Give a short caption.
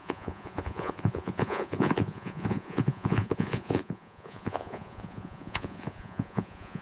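Goats' hooves clattering and knocking on hollow upturned plastic tubs and boxes.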